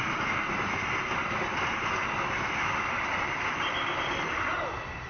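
Passenger train carriages passing close by at speed: a loud, steady rush of wheels on rails that drops away about four and a half seconds in as the end of the train goes by.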